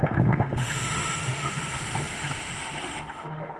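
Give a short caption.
Scuba diver breathing through a regulator underwater.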